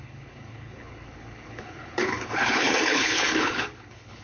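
A burst of rustling and rushing noise from a clear plastic bag being handled while goods are bagged, starting about two seconds in and lasting under two seconds, over a steady low hum.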